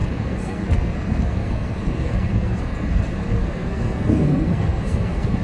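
Steady low rumble of a car driving on a snow-covered road, heard from inside the cabin: engine and tyre noise.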